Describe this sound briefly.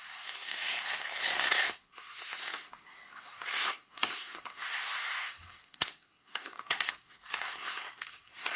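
Black plastic packaging wrap being slit with a small safety cutter and torn and peeled back by hand: irregular crinkling, tearing and scraping.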